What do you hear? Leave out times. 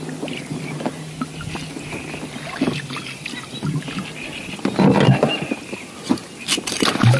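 Wet gill net being hauled by hand out of the water into an inflatable boat, water dripping and splashing off the mesh.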